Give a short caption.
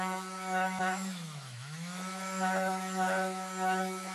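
A few short rubbing strokes on wood.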